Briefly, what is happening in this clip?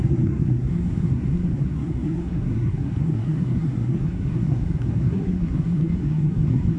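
Steady low drone of a turbofan jet airliner in flight, heard from inside the passenger cabin: engine and airflow noise with no change in pitch or level.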